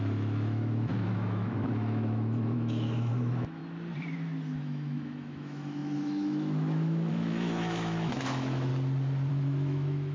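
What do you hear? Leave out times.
Aston Martin Vantage GT3 race cars' Mercedes-AMG 4.0-litre twin-turbo V8 engines running at high revs past the trackside microphone.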